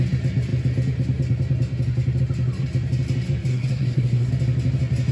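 Chinese lion dance drum beaten in rapid, even strokes, a loud continuous roll.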